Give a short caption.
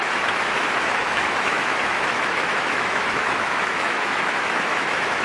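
Theatre audience applauding a ballet number, rising just as the orchestra's last chord dies, holding steady.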